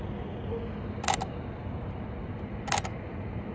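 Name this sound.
camera shutter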